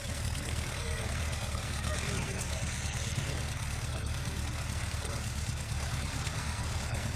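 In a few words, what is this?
car engine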